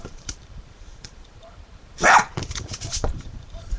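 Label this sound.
dog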